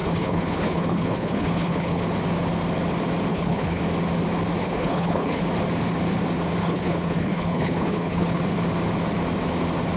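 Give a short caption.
Cessna 150's Continental O-200 four-cylinder engine and propeller running steadily in flight, heard inside the cockpit: a constant low hum with a rushing noise over it.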